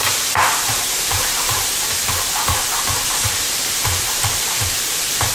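Chef's knife chopping pepperoncini on a wooden cutting board: two sharper knocks at the start, then a run of soft, even taps about four a second.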